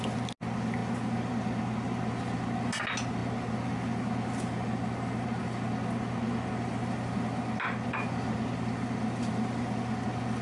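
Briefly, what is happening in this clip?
Wooden spoon stirring a stainless steel pot of stewing red kidney beans and vegetables, with scattered knocks and clinks of the spoon and small ceramic bowls as seasonings are added, over a steady low hum.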